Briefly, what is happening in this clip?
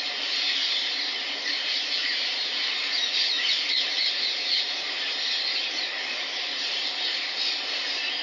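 Indian ringneck parrot giving a steady stream of high-pitched squeaky chatter.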